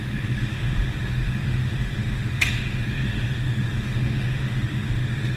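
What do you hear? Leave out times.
Steady low hum of an indoor go-kart hall while the karts sit waiting.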